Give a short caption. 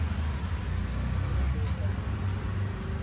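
An auto-rickshaw's small engine running with a steady low rumble, under an even hiss of heavy rain and wet road noise, heard from on board.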